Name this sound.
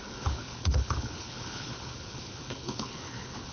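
computer mouse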